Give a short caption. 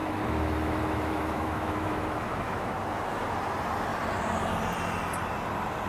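Car driving through city traffic.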